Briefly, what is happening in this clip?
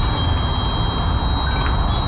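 Wind chime ringing: several high metal tones held and overlapping, with occasional fresh strikes, over a low steady rumble.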